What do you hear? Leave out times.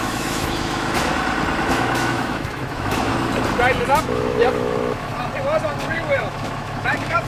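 A pickup truck's engine running steadily at low revs as it crawls over rock, with indistinct voices at times.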